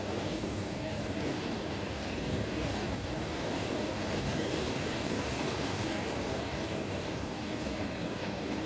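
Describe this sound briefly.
Freight train's tank cars, lumber flatcars and boxcars rolling past close by: a steady, loud rumble of steel wheels on the rails.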